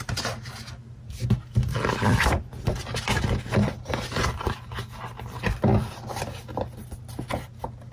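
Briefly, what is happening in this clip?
Paper, card and a shrink-wrapped album being handled and slid about on a table.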